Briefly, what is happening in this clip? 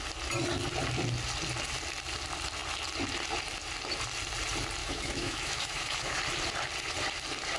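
Freshly washed, wet potato pieces sizzling in hot oil with fried onions in a kadai, with short scrapes and knocks of a metal spatula against the pan as they are stirred.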